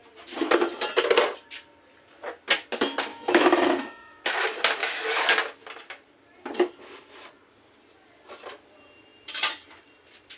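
Dishes and metal utensils clattering off to the side of the stove: irregular knocks and scrapes, some with a short ring, coming thickest in the first half and thinning to a few single clinks near the end.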